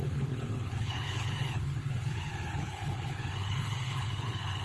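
Motorcycle engine of a sidecar tricycle running steadily while under way in traffic, heard from inside the sidecar. A faint high whine comes and goes over it.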